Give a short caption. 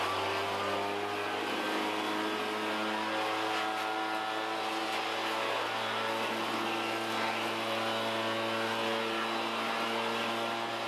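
Stihl BR700 backpack leaf blower's two-stroke engine running steadily, with the rush of air out of the blower tube as it blows dry leaves.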